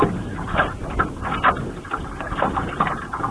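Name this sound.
ticks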